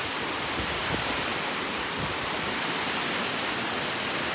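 Waterfall pouring into a plunge pool: a steady, unbroken rush of falling water.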